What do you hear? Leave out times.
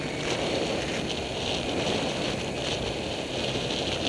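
Cruiser motorcycle engine running at road speed with wind rushing over the bike-mounted microphone.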